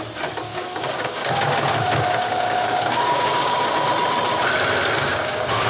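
Electric sewing machine sewing a straight-stitch hem. A few light clicks come first, then about a second and a half in the motor starts and runs steadily, its whine shifting in pitch a few times as the sewing speed changes.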